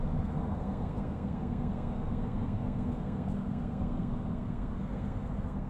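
Steady low rumble of a metro train running, heard from inside the carriage, with a constant hum under it.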